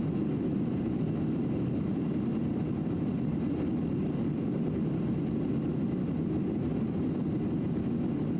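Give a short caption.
Steady cabin noise inside a Boeing 737-900 in flight: the low, even drone of its CFM56 jet engines and the airflow, with a faint steady high whine.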